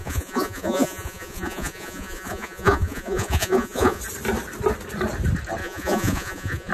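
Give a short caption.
Newborn piglets, three days old, making short, repeated calls at an irregular pace.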